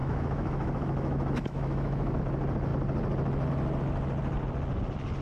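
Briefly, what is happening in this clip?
Robinson R44 helicopter running steadily in flight, heard from its open doorway.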